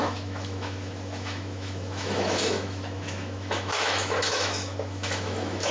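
Knocks and clatters of kitchen cabinetry being handled. There is a click near the start and a soft rustle midway, then a quick run of sharp knocks about three and a half seconds in and two more near the end, all over a steady low hum.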